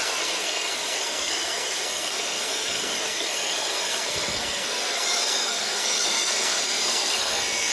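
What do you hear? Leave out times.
Milwaukee M18 cordless leaf blower running steadily, its air blast rushing against the coil and cabinet as it blows dirt and debris out of an outdoor AC condensing unit.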